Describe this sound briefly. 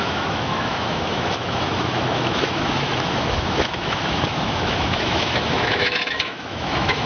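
Steady splashing and sloshing of swimmers doing front crawl in a pool, a continuous rush of churned water.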